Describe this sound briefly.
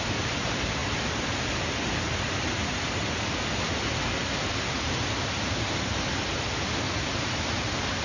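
Ryuzu Falls, a waterfall cascading over rocks into a pool, rushing loudly and steadily.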